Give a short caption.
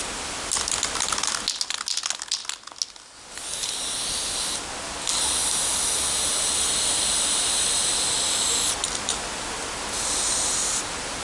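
Aerosol spray-paint can hissing onto asphalt in several long sprays with short pauses between them, and brief runs of sharp clicking in the pauses.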